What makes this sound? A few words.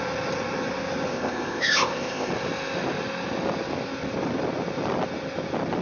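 skid-steer loader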